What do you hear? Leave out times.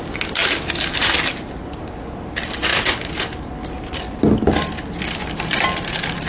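Acetone poured from a metal can into a zip-top plastic bag in a glass dish.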